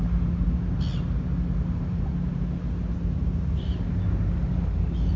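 A steady engine drone: a constant hum over a low rumble, with two faint ticks about a second in and near the end.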